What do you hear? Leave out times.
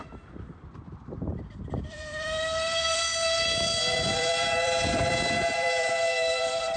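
Steam whistles of a double-headed train of two 15-inch-gauge steam locomotives.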